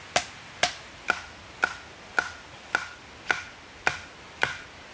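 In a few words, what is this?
wood chopping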